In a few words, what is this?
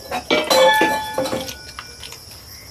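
steel dish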